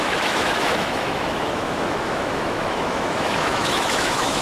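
Steady rushing of a mountain river's flowing water, close around the microphone.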